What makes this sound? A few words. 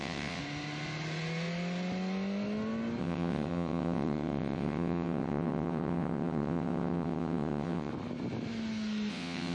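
motorcycle engine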